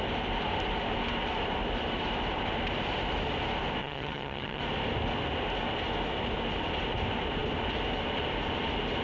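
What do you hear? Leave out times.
Steady road and engine noise heard inside a moving car's cabin, with a few light knocks along the way.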